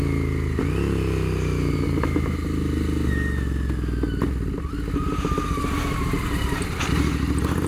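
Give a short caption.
Royal Enfield Interceptor 650's parallel-twin engine running through an aftermarket SS Motocorp exhaust at low speed, its pitch rising and falling with the throttle.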